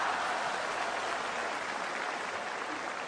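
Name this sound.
audience applause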